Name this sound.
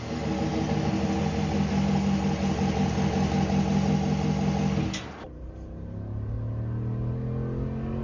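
truck engine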